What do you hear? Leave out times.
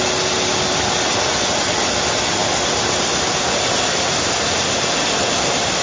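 Hilti diamond core drill running steadily, its 180 mm core bit grinding into the wall under hand feed: a constant motor noise with a faint whine that wavers slightly in pitch.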